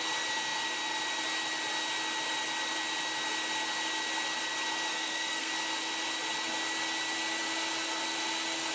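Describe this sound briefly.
Shop vac motor running steadily with a whine, its hose driving a Lego four-cylinder air engine that turns a wheel as a load; the whine shifts slightly in pitch a few times.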